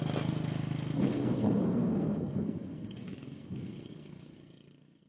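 Small motorcycle engine running steadily, then revving up about half a second in and fading away.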